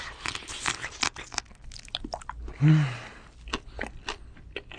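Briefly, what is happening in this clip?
Close-miked eating of raw seafood, starting with soy-marinated raw crab (ganjang gejang): wet sucking and chewing with many sharp crunches and smacks.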